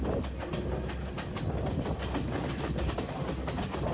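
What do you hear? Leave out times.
Passenger train running along the line, heard from aboard at an open carriage window: a steady low rumble with the wheels clacking over the rail joints.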